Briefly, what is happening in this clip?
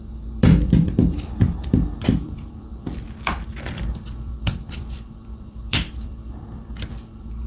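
Diamond-painting drill pen with a multi-placer tip clicking and tapping as it picks up drills from the tray and presses them onto the canvas.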